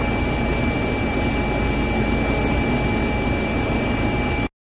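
Helicopter turbine and rotor noise heard from inside the cabin: a loud, steady rumble with a thin high whine, cutting off suddenly near the end.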